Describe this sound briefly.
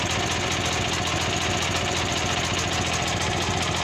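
Champion 9000-watt dual-fuel portable generator's engine running steadily on choke, just after an electric start.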